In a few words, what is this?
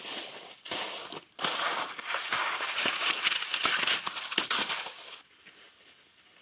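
skis on snow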